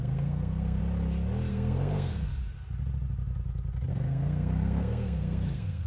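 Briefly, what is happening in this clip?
Side-by-side UTV engine revving up and down under load while rock crawling.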